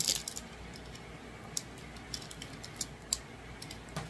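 Clear plastic protective film on a diamond painting canvas crinkling and crackling as it is handled, in scattered small clicks that are thickest in the first half second.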